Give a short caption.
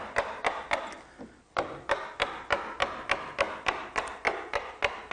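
Round wooden carver's mallet striking a carving gouge into a wood relief blank.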